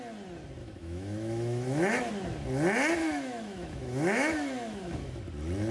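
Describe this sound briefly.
Kawasaki ZX25R's 250 cc inline-four sport bike engine free-revving through a Prospeed Shark Predator exhaust with its dB killer baffle fitted.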